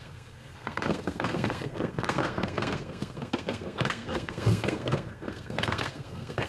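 Plastic Nerf blasters knocking together in a plastic storage tote, then the tote's plastic lid set on and pressed into place: a run of irregular clacks and clicks.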